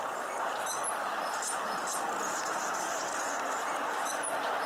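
Male Anna's hummingbird singing: short bursts of high, squeaky notes, once about a second in and again near four seconds, over a steady background rush.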